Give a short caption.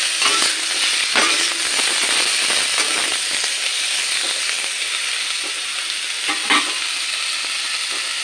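Cauliflower and potato pieces sizzling as they fry in oil in a kadai, with a metal spatula scraping and knocking against the pan as they are stirred.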